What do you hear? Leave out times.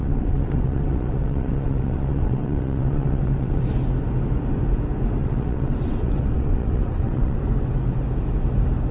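Steady engine hum and road noise of a car driving slowly, heard from inside the cabin.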